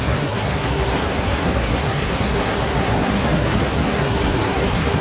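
Steady loud rush of river water flowing.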